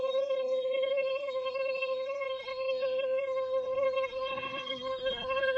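Outdoor tornado warning siren sounding a test: one steady wailing pitch with overtones, its loudness slowly swelling and fading.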